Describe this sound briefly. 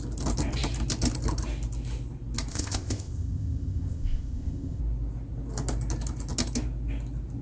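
Typing on a laptop keyboard: bursts of quick key clicks broken by short pauses.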